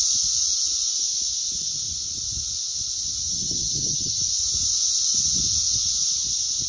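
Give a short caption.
Chorus of periodical cicadas.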